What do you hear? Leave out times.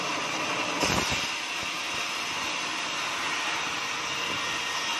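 Band sawmill running with its blade cutting lengthwise through a teak log, a steady whining hiss.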